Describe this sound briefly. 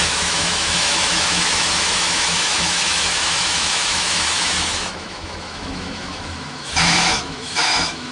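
Steam locomotive at work.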